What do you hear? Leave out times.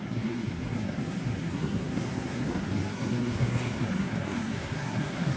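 Steady low rumble of road traffic.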